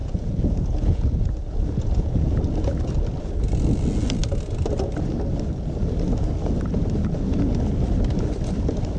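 Wind buffeting the microphone over the rumble and rattle of a mountain bike riding along a trail, with a few sharp clicks about three and a half seconds in.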